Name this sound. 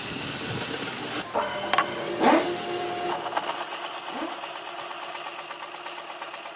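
hammer, bandsaw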